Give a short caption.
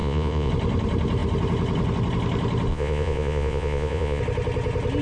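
Narrowboat's diesel engine running steadily at cruising revs, an even low throbbing beat.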